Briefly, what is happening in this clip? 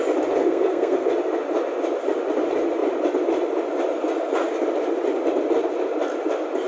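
Electric locomotive-hauled passenger express passing through a station.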